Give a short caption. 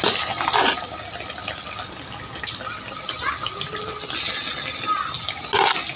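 Battered tempe deep-frying in hot oil in a wok.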